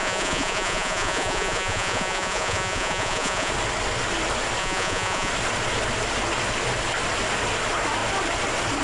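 Shallow creek water running over rocks in a steady rush.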